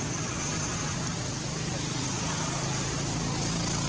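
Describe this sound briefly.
Steady low drone of a running engine over a constant hiss, unchanging in level.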